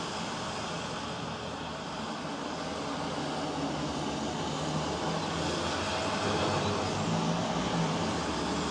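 Road traffic passing on wet asphalt: a steady tyre hiss with car engines running, and a low engine hum growing louder in the second half.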